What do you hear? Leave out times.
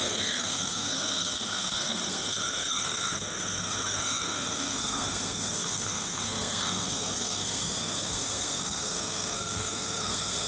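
Surgical suction tip hissing steadily as it draws air and fluid from the mouth, with a few faint squeaks.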